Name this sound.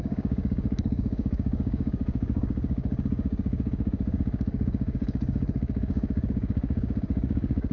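dirt bike engine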